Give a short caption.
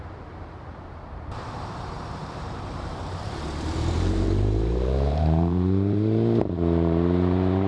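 VW Golf Mk7 GTI Performance's turbocharged 2.0-litre four-cylinder with the mid resonator deleted.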